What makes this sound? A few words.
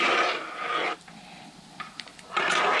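mesh net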